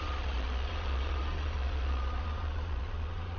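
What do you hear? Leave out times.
Caterpillar 120H motor grader's diesel engine running steadily under load.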